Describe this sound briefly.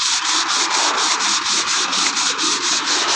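320-grit sandpaper wrapped on a block being rubbed by hand over the gasket face of a 1994 Toyota Corolla four-cylinder cylinder head, dressing the surface flat and clean.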